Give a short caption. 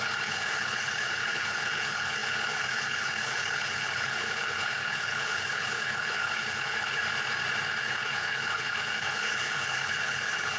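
Wood lathe running steadily with a constant high-pitched whine over its motor hum.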